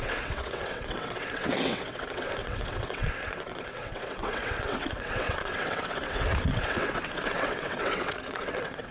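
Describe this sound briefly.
Mountain bike riding over a dirt and gravel trail: tyres crunching on the loose surface, with the chain and drivetrain ticking and rattling, a drivetrain the rider says is rubbing a little after a makeshift trail fix to the shifting.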